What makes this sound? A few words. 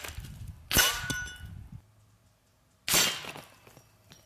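metal target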